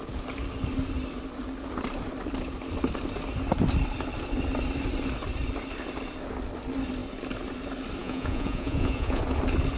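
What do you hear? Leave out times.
Mountain bike riding over rough trail, heard from an action camera: wind rumbling on the microphone, tyres rolling, and frequent small knocks and rattles from the bike over bumps.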